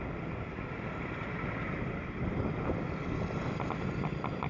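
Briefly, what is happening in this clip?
Riding a mountain bike along a road: a steady rush of wind and tyre noise, broken by sharp clicks and rattles from the bike jolting over bumps.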